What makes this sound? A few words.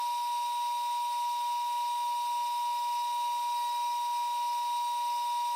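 lathe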